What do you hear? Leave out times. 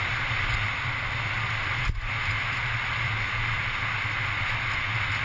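Steady wind rush over a handlebar-mounted GoPro HD with the rumble of mountain-bike tyres rolling fast on asphalt during a downhill descent.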